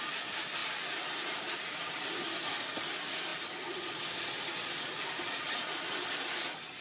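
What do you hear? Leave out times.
Garden hose spray nozzle spraying water onto a crab in an aluminium steamer pot, the spray splashing on the shell and the metal.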